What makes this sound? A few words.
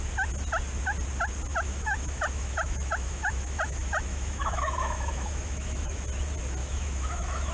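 turkey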